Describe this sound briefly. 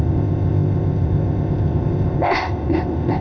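Two brief high-pitched calls.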